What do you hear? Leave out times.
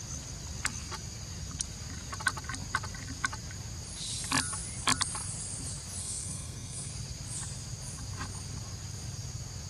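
A steady high-pitched insect chorus, two unbroken shrill tones, over a low rumble.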